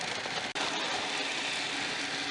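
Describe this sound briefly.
A small electric food processor running, its blade chopping dried jerky into powder.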